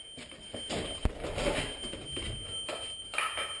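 A single sharp impact about a second in, a door being kicked. A steady high-pitched tone sounds throughout.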